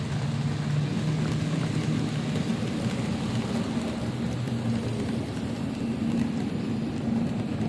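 N-scale model diesel locomotive, a DR V 100, running past with passenger coaches: a steady electric-motor hum that shifts a little in pitch, over the rolling noise of the wheels on the track.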